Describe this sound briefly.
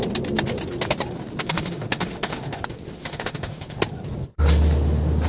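Banana leaves rustling with many sharp crackles as they are pulled from the plant's trunk and handled.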